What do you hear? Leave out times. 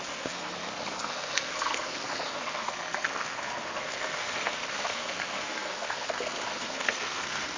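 Shallow stream running over stones: a steady babble of water.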